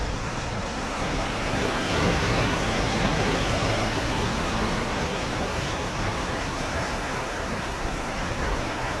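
Small waves breaking and washing up a sandy beach: a steady rushing of surf that swells a little a couple of seconds in.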